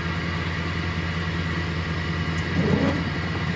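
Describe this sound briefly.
Steady low hum of a vehicle idling, heard from inside its cabin.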